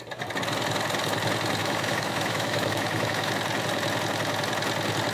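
Electric sewing machine running steadily, sewing a zigzag stitch through thick double-layer microfiber fabric. It starts up and reaches its running speed within about the first half second.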